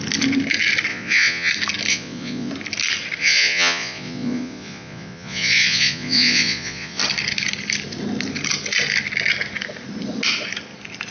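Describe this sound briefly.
Small plastic autogate remote control handled and pressed back together: irregular clicks, taps and rattles of the plastic casing, with light metallic clinks from its key ring.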